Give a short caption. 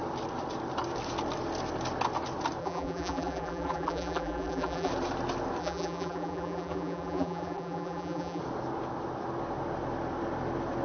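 Steady road and engine noise of a car cruising on a highway, with a constant hum.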